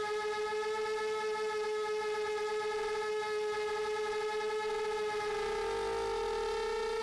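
FPV quadcopter's motors and propellers whining steadily in flight, one high tone with many overtones. The pitch wavers and rises a little near the end as the throttle changes through a turn.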